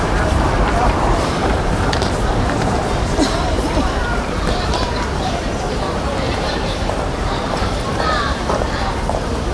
Barcelona Airport (BCN), El Prat de Llobregat, Provinz Barcelona, Spanien - airport atmosphere: people near transport band and speakers
TASCAM DR-100mkII with internal Mics
El Prat de Llobregat, Barcelona, Spain, 21 April